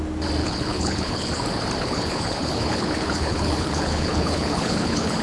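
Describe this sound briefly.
Running water.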